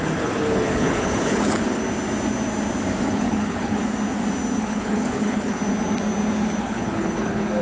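Pesa-built electric locomotive standing at the platform, its cooling fans and blowers running with a steady rushing hum.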